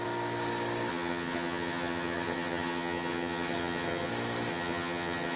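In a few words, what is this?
steam locomotive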